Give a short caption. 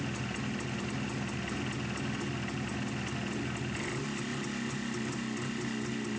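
Jawa 350 two-stroke twin motorcycle engine idling steadily on its stand, the enrichener already off after a cold start.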